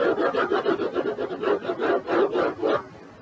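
Stylus scrubbing rapidly back and forth on an interactive whiteboard's surface while shading in a region, about five scratchy strokes a second, stopping about two and a half seconds in.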